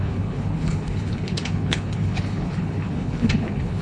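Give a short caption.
Scattered light clicks and rustles of small objects being handled, over a steady low hum.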